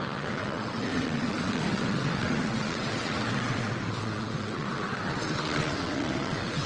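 Road traffic on a wet road: cars and motorbikes going by close, swelling and fading as each one passes.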